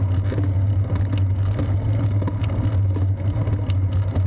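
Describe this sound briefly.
Steady wind and road rumble from a moving bicycle, picked up by a seat-post-mounted GoPro Hero 2 camera, with a constant low hum and frequent small rattles and knocks from the road surface shaking the mount.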